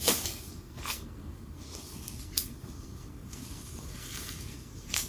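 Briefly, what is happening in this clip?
Rustling and scraping of oil palm fronds during pruning, with a few short knocks.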